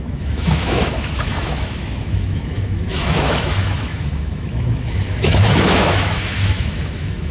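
Small waves breaking and washing up a sandy beach, three rushes of surf, the loudest about two-thirds of the way through.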